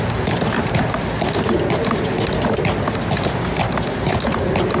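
Footsteps on a paved path, with irregular small clicks and knocks from carried fishing rods and tackle.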